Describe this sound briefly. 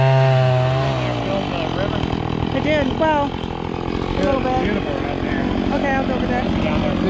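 Gas chainsaw cutting a log into firewood rounds.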